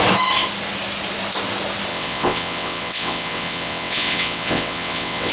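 Scattered small clicks and taps of little plastic toy pieces being handled and set down, about six or seven sharp ticks at irregular intervals, the loudest a little after three seconds in.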